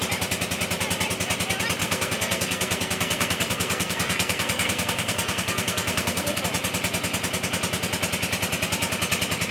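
Boat engine running at a steady speed, with a fast, even chugging.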